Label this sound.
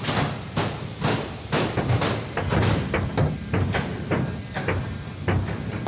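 hammering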